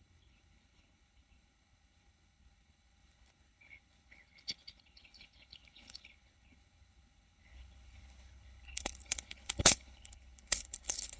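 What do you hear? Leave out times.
Birds chirping faintly.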